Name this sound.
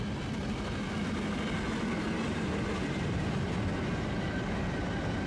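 freight train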